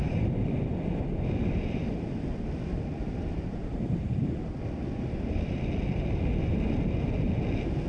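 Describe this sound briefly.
Airflow buffeting a GoPro's microphone in paraglider flight: loud, steady low rumbling wind noise.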